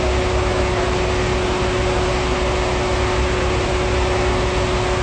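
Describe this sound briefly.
Steady machine hum: a constant mid-pitched tone over a low rumble and hiss, unchanging throughout.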